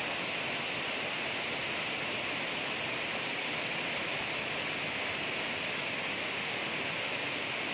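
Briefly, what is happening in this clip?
Steady rush of water pouring over rocks in a waterfall stream.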